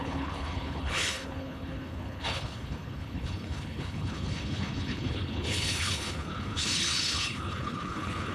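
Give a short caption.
Diesel locomotive air horn sounding the grade-crossing pattern.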